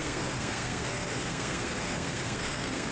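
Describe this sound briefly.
A small waterfall on a rocky stream, water pouring over rocks into a foaming pool: a steady, even rush of water.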